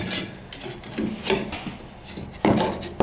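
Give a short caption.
Pliers and a hand tool knocking, clicking and scraping against a small sheet-metal disc on a wooden block as cut tabs in the metal are worked up and bent by hand, in irregular bursts of sharp taps and scrapes.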